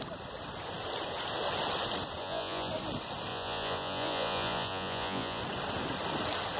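Shallow river water rushing steadily over gravel and stones.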